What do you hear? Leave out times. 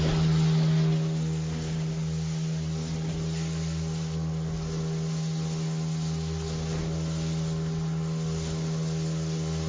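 Motor of a small open wooden fishing boat running at a steady speed, one constant drone with water rushing past the hull.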